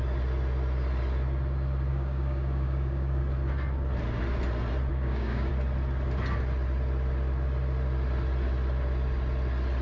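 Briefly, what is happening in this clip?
Excavator diesel engine running steadily under load, heard from the operator's cab, as the bucket digs and strips topsoil, with occasional scraping from the bucket in the dirt.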